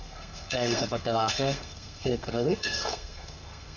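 A metal spoon stirring and clinking in a stainless-steel bowl of batter, with a sharp clink and brief ring from the bowl about three seconds in.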